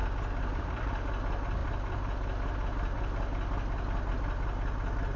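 Diesel tractor engine idling steadily, with an even rapid pulse.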